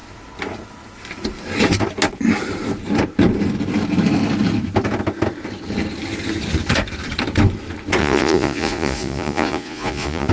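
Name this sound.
wall panel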